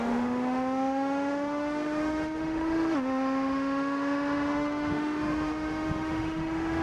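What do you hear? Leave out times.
Twin-turbo Nissan 370Z's V6 heard from inside the cabin. It runs steadily at cruise.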